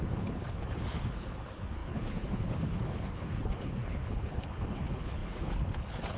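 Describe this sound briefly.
Wind buffeting the microphone of a camera mounted on a moving bicycle, a steady low rumble while riding.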